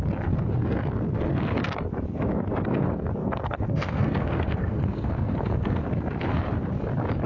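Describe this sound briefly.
Strong, gusty wind blowing across the microphone.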